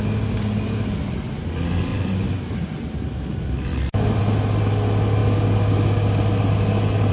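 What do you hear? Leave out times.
CAT D6R XL crawler bulldozer's diesel engine running steadily under load while it pushes earth.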